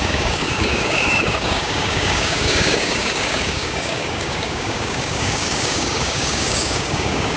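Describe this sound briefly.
City road traffic heard from a vehicle moving through it: engines and tyre noise.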